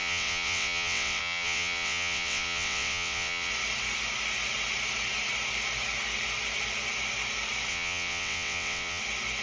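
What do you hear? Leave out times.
Kitchen range hood fan running with a steady hiss over a faint low hum.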